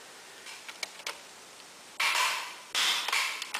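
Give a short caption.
Small screwdriver clicking and tapping on the metal screws of a laptop's processor heatsink as they are loosened, with irregular light clicks and a few short bursts of scraping and handling of small parts.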